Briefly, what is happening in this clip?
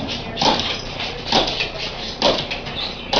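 A large dog jumping up and down on a tiled kitchen floor.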